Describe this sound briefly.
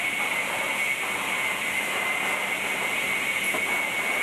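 Automated woodworking machinery running steadily: an even mechanical noise with a constant high-pitched whine over it.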